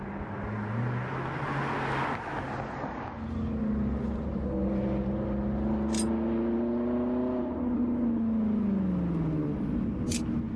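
A car passes about one to two seconds in. Then a sports car engine, the red Ferrari's, rises steadily in pitch as it accelerates, falls away as it lifts off, and holds a steady note near the end as it rounds the bend.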